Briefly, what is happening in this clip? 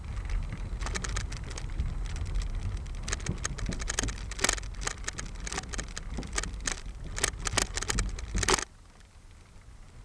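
Wind buffeting the microphone of a moving camera, a steady low rumble.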